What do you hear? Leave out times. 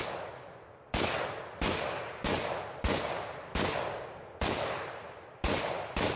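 AR-style semi-automatic rifle fired in rapid, steady succession.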